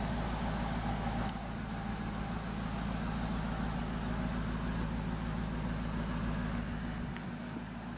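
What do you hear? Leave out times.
2002 Ford SVT Lightning's supercharged 5.4-litre V8 idling steadily.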